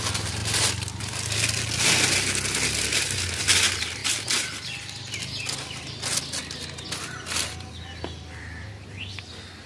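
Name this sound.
soil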